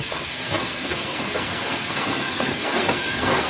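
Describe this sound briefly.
Steam locomotive passing close by, hissing steadily, with a clatter of clicks and knocks from its wheels and running gear on the rails; it grows louder as it approaches.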